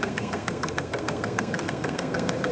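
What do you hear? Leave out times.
Model portable steam engine running, its flywheel spinning.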